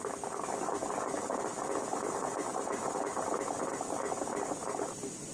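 Tail of a shotgun shot at the very start, then a small crowd of spectators clapping for about five seconds before it dies away.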